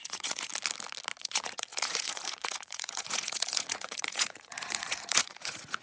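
Foil blind-bag packet crinkling as it is pulled open by hand: a dense, irregular run of crackles.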